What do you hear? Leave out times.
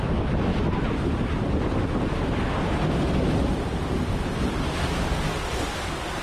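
Water rushing and splashing along a water slide, with heavy wind buffeting on a rider-carried camera's microphone; the noise swells and eases several times as the rider slides down.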